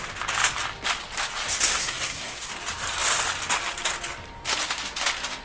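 Aluminium foil crinkling and crackling in irregular rustles as it is pressed and crimped down around the rim of a skillet.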